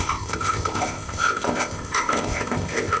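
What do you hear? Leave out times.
A light bulb being screwed into the socket of a NuTone vent-fan-heater: faint scraping as the bulb threads in, with a few light clicks.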